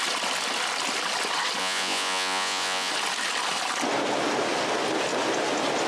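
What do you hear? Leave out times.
Thermal spring water running and splashing, steady throughout.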